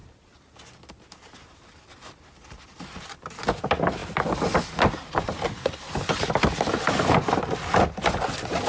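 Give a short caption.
Paper shopping bags rustling and crackling as they are handled.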